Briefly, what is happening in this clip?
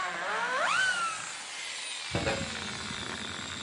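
Handheld electric drill boring into a wooden block: its motor whine falls in pitch, dips and rises again as the trigger is worked.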